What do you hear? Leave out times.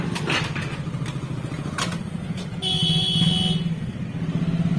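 KTM RC 200 motorcycle's single-cylinder engine running at idle, swelling now and then with light throttle.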